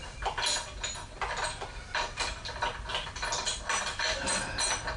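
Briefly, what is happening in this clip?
Metal chain clinking and rattling in irregular clusters of short clicks as it is handled.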